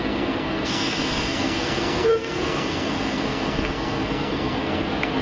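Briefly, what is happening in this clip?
Railway locomotive running: a steady mechanical rumble with a low hum.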